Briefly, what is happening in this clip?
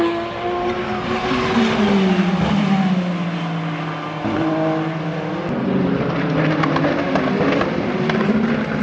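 Several endurance race cars going past in turn at racing speed. Their engine notes overlap and keep climbing and dropping in pitch with quick gear changes.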